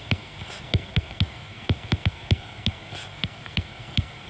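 Stylus tip tapping and clicking on a tablet's glass screen while handwriting: sharp, irregular clicks, about three a second.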